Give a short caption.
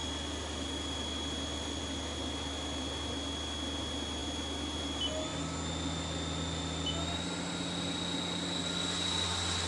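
Haas ST-10 CNC lathe with its spindle running: a steady high electric drive whine over a low hum.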